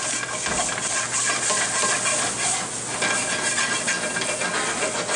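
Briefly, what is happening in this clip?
Shaved garlic, capers, basil and green onions sizzling and crackling in hot oil in a sauté pan as it is tossed over a gas flame and flares up into flames, a steady loud hiss.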